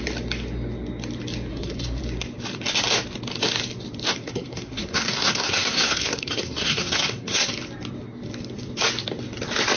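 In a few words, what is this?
snack wrapper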